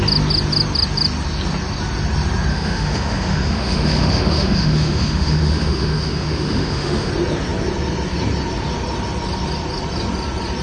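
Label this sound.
insect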